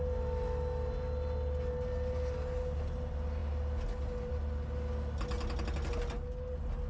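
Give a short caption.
Loader's engine running steadily under a steady whine, while its hydraulic breaker attachment hammers concrete in rapid repeated blows. It hammers in four bursts.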